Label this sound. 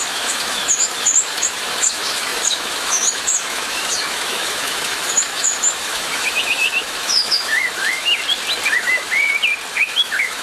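thrush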